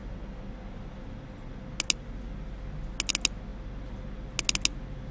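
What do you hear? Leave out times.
Computer mouse button clicking in quick double-clicks.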